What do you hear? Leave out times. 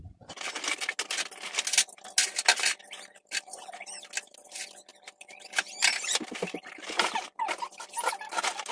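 Dishes and cutlery clinking and clattering irregularly as they are washed by hand: many small knocks and clicks, some in quick runs, none loud.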